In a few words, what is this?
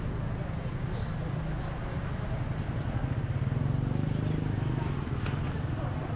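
car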